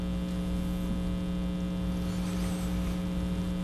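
Steady electrical mains hum with a buzzy stack of evenly spaced overtones, holding at one even level.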